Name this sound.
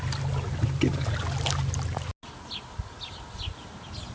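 water, bird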